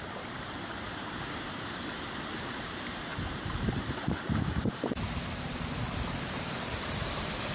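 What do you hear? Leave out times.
Steady rush of stream water.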